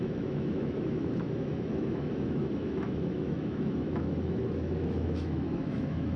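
Loud, steady machine drone with a low hum, and a few faint light clicks about one, two and a half and three and a half seconds in.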